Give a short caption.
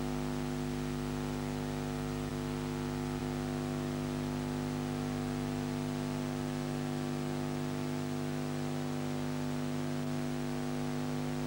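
Steady electrical hum over hiss, with no other sound, typical of the soundtrack of a silent ciné-film transfer.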